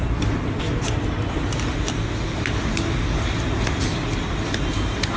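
Hands handling a roll of adhesive tape while fitting it to a tape dispenser: a few faint clicks and taps, with two sharper little clicks about two and a half seconds in. A low steady hum runs underneath.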